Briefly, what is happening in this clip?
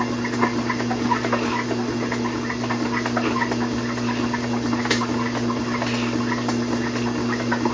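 Electric potter's wheel running with a steady hum while wet hands throw a clay wall, the wet clay and slip giving a constant fine crackle of small squelching ticks, with a few sharper clicks.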